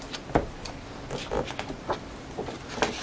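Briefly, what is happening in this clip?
Pages of a thick hand-made chronicle book being turned and handled: soft paper rustles and light taps, with a few louder bursts of rustling as pages are turned over, and a faint steady hum underneath.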